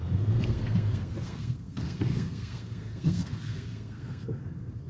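Pickup truck engine running at low revs while the truck sits stuck on a steep rocky climb, with a few brief knocks or creaks.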